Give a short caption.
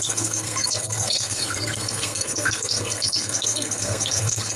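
Sliced red onions frying in hot oil in an aluminium kadhai: a faint, steady crackle of small pops.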